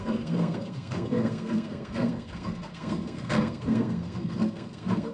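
Steady low rumble of the fishing boat's machinery, pulsing unevenly, with a few sharp knocks and clicks as a hook is worked free of a landed fish on deck, the loudest about three and a half seconds in.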